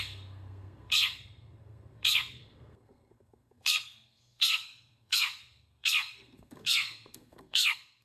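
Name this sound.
shrike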